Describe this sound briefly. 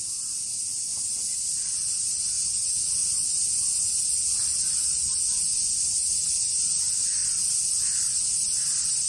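Outdoor field ambience: a steady high-pitched insect chorus with a low rumble of wind underneath.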